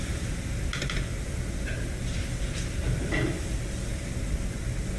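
Steady low room hum, with two sharp clicks close together about a second in and a few fainter knocks afterwards, from hands working a laptop on a lectern.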